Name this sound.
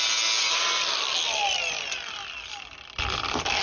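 angle grinder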